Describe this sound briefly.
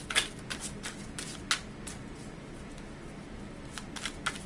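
Tarot deck being shuffled by hand.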